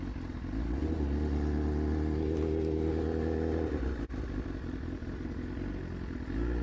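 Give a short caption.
Superbike's inline-four engine pulling hard through the gears.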